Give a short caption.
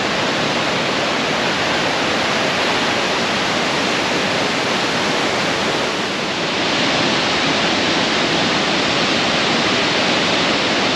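Steady rush of whitewater from the Niagara River rapids.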